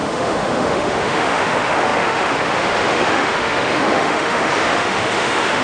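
Steady, even rush of water circulating in an aquarium.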